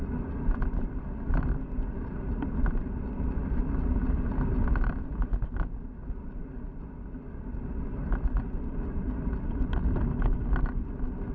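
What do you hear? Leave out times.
Bicycle riding along a paved road, heard through a handlebar-mounted action camera: a steady low rumble of wind and road noise.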